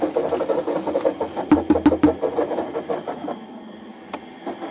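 Small drum concrete mixer turning while a bucket of river sand is tipped into its wet drum: a rapid rattling clatter with a hiss of pouring sand, a few knocks about two seconds in, then quieter after about three and a half seconds.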